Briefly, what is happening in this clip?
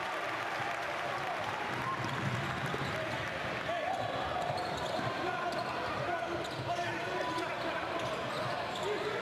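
Live basketball game sound in an indoor arena: a basketball bouncing on a hardwood court under a steady wash of crowd voices.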